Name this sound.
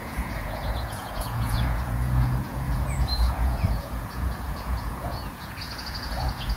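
bird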